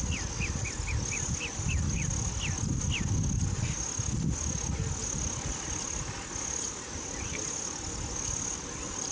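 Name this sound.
insect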